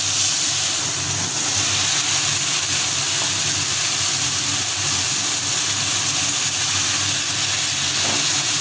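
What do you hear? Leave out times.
Hot oil sizzling steadily in a metal wok as spices and a paste fry with dried red chillies, with a few light scrapes of a metal spatula.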